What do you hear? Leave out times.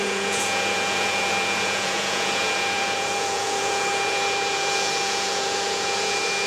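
Schirmer EF corner-rounding milling machine running idle, its spindle motors giving a steady whine of several tones over a rushing hum.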